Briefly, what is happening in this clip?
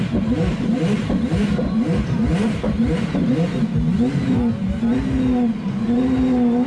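Aston Martin Valkyrie AMR Pro's 6.5-litre naturally aspirated Cosworth V12 revved while the car stands still: a rapid run of throttle blips rising and falling in pitch.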